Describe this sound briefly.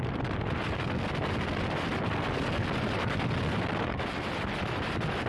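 Wind rushing over the microphone on a moving emergency vehicle, with a steady low engine hum beneath.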